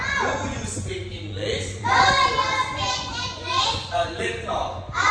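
Children's voices chattering and calling out, several at once, over a steady low hum.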